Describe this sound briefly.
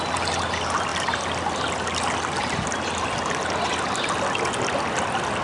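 A shallow river flowing steadily over a stony bed, with continuous rippling water.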